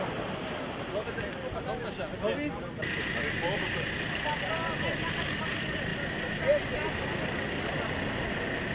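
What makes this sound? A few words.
water filtration unit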